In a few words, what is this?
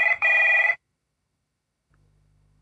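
telephone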